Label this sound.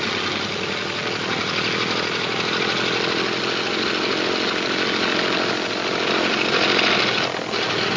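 aircraft engine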